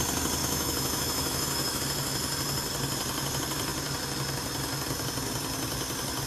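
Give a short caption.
Stuart 10V single-cylinder vertical steam engine running steadily under steam, a fast even beat with a steady high hiss above it.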